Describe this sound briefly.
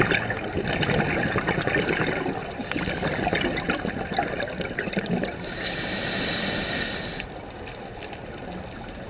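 Scuba diver breathing through a regulator underwater: three long, crackling bursts of exhaled bubbles, with a short hissing inhalation between them.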